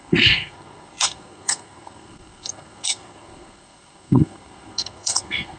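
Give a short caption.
Computer keyboard keys and mouse buttons clicking about a dozen times at an uneven pace as code is edited in a text editor.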